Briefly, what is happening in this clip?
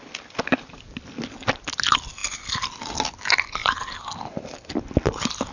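Close-miked chewing of soft candy: wet, sticky mouth clicks and small crunches, coming irregularly.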